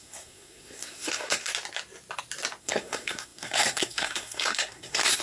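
Irregular crunching and crinkling from Doritos Dinamita rolled tortilla chips and their snack bag, starting about half a second in.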